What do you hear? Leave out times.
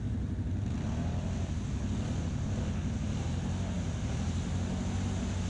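ATV engines running, the pitch rising and falling over and over as the throttle is worked, over a steady rush of noise.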